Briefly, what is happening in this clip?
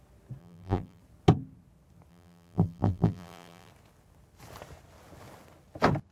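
Knocking on a car's side window from outside: a few separate sharp raps.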